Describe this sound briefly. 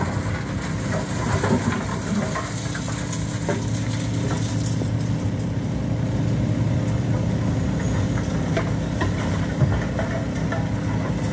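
Hitachi Zaxis 130 excavator's diesel engine running steadily as it works, with scattered knocks, scrapes and clatters of broken concrete rubble in its bucket.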